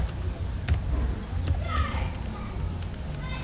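Scattered keystrokes and clicks on a laptop keyboard, a quick cluster near the start and then single taps about a second and one and a half seconds in.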